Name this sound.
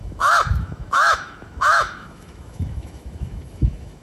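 animal call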